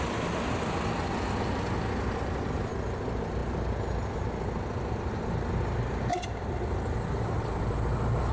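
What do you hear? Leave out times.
ČD RegioSpider diesel railcar approaching a level crossing.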